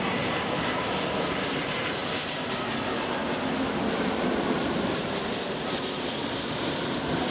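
Twin turbofan engines of a Singapore Airlines Airbus A330 passing low overhead on landing approach, gear down: loud, steady jet noise with a thin high whine that falls slightly in pitch as it goes over.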